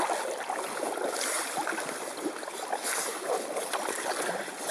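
Canoe paddling: paddle strokes swishing and splashing through the water about every two seconds, with drips and small water sounds between strokes and jacket fabric rustling close to the microphone.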